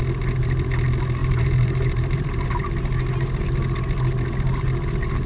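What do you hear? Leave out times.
A fishing boat's motor running under way, a loud low rumble.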